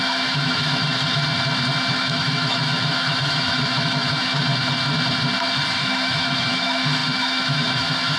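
A desktop FDM 3D printer running a print: its stepper motors whine in a steady mix of tones over a fluttering low buzz as the print head moves. There is one small click about five seconds in.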